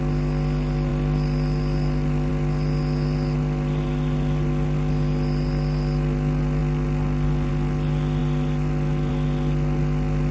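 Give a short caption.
Steady electrical mains hum with a stack of overtones, low in level, and now and then a faint short high tone. No other sound.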